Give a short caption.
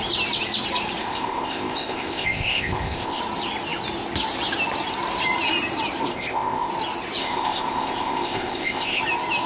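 Bush ambience: a steady high-pitched insect drone with scattered bird chirps.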